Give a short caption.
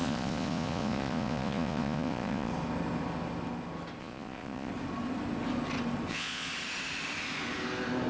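Heritage 1500 V DC electric train running with a steady hum.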